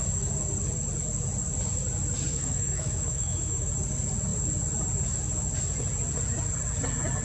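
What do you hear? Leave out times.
A steady, high-pitched insect drone over a low, even rumble, with a few faint short calls in between.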